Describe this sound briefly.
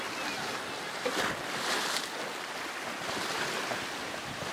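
Sea waves washing and splashing close by, with wind buffeting the microphone.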